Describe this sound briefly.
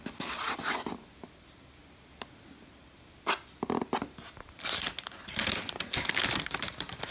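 Thin plastic bag crinkling and rustling in irregular bursts as hands rummage in it and pack it into a paper bag.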